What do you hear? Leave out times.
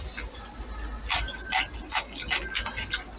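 Eating sounds at a table: chopsticks clicking and tapping against plastic takeout bowls, many short irregular ticks.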